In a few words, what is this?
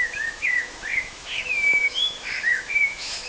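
bird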